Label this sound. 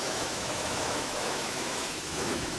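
pressure washer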